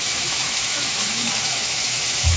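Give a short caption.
Chicken and mushroom slices frying in a nonstick pan: a steady sizzling hiss.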